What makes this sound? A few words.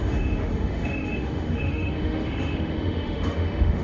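reversing alarm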